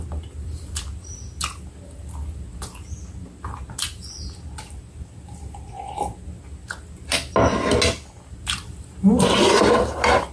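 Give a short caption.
Close-up mouth sounds of eating and drinking: scattered faint smacks and clicks of chewing.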